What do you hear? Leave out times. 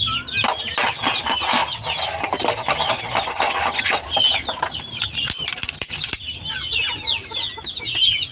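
Rusty steel parts being scrubbed by hand in a basin of soapy water: splashing, rubbing and small clicks of metal. Chickens cluck in the background.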